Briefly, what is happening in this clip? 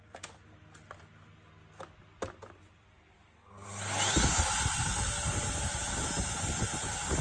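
Electrolux ZCX6400FF CycloneXL vacuum cleaner motor running with the housing open.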